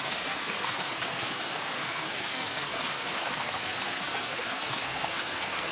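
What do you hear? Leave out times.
Tall mountain waterfall dropping off a cliff onto rocks, a steady, even rush of falling water.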